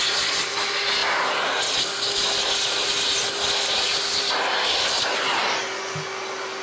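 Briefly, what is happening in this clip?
Shop vacuum hose sucking up ABS plastic chips from a CNC router bed: a loud, steady rush with uneven rattle and a steady hum.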